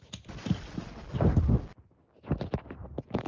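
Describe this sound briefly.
Handling noise from a phone held close: rubbing, scraping and knocks against the microphone.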